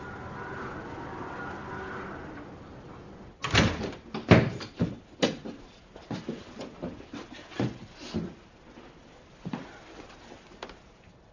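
A door closing, then several sharp knocks about three and a half to five and a half seconds in, with lighter clicks and rustles after them.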